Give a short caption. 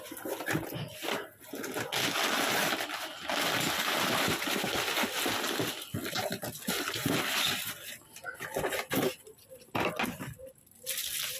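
Packaging being unpacked by hand.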